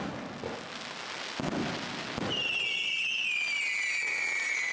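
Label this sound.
fireworks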